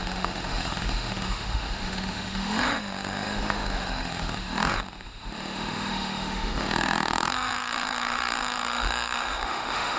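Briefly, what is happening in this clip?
Honda TRX300EX ATV's single-cylinder four-stroke engine revving up and easing off over and over as it is raced off-road, its pitch rising and falling.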